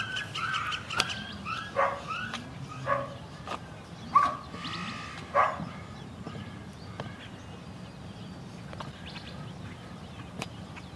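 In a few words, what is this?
dog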